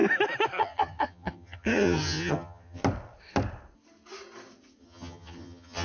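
A man's voice briefly, then three sharp knocks about two and a half seconds in; after that faint scraping and clatter as a metal chimney pipe is fitted onto a small wood stove, with a dull thump near the end.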